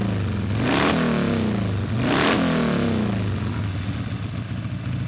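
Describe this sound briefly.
1999 Harley-Davidson Sportster XL1200's air-cooled Evolution V-twin idling steadily.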